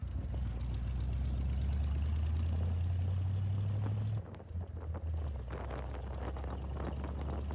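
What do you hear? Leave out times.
1949 Allard's engine pulling under way.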